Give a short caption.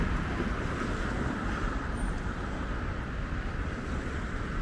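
Street traffic: a steady wash of passing cars on a city road.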